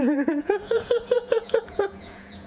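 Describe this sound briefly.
Indian ringneck parakeet vocalizing.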